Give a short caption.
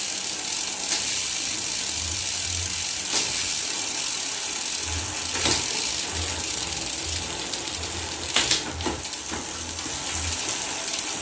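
Bicycle drivetrain running with the rear wheel spinning off the ground: chain whirring over a 9-speed 11-46t cassette as a Shimano Sora rear derailleur shifts from the smallest cog toward the largest.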